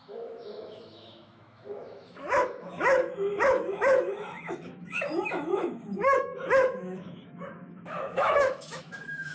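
Dogs in shelter kennels barking: a run of short, sharp barks from about two seconds in, then a few more near the end.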